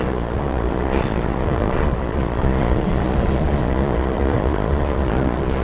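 Alco HH660 switcher locomotive's six-cylinder 539 diesel engine running with a steady low rumble. A brief high-pitched squeal comes about one and a half seconds in.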